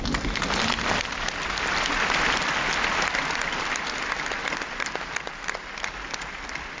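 A large audience applauding, the clapping swelling about a second in and thinning out near the end.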